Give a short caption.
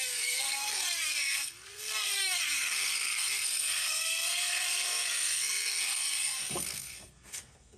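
A handheld rotary tool with a cutoff wheel cuts into an aluminium plate, its motor whine wavering up and down in pitch as it loads.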